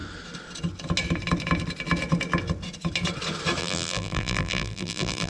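Hand scraper scraping in quick repeated strokes along a chrome moped wheel rim, lifting black paint softened by paint remover.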